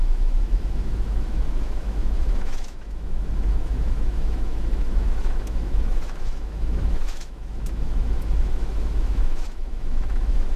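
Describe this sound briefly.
Camper van driving on a rain-wet road: a steady low rumble of road and engine noise, dipping briefly a few times.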